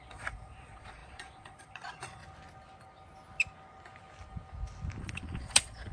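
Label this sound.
caulking gun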